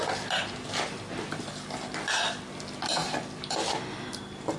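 A spoon scraping and clinking against a pot as a watery fish-curry base is stirred, in a few separate strokes.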